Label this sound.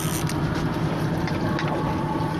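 fishing reel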